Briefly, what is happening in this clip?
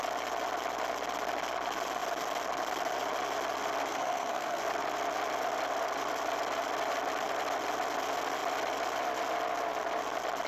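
Suzuki RMX250S 250cc single-cylinder two-stroke engine running steadily as the bike rides along, heard from a handlebar-mounted camera over a constant rush of wind and road noise.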